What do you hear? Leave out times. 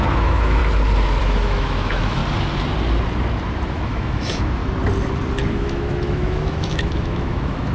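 Steady wind and road noise of a bicycle ride on wet streets, picked up by a handlebar-mounted camera's microphone, with car traffic passing.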